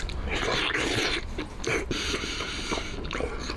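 Close-miked mouth sounds of a person eating braised pork knuckle: biting into and chewing the soft, sauce-coated skin, in irregular bursts with small clicks.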